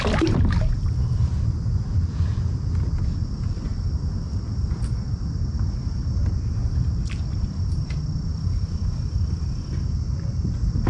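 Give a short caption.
Steady high-pitched insect chorus, with scattered knocks, clunks and water sloshing from handling in a kayak.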